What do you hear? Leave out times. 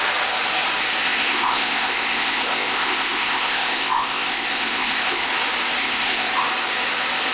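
Cordless wet-dry vacuum mop (hard-floor washer) running steadily as it is pushed over the floor.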